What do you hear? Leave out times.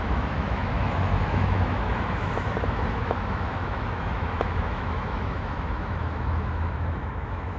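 Steady hum of distant road traffic.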